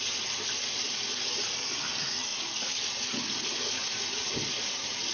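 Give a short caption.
Water tap running steadily into a sink, with a few faint splashes as hands wet the face.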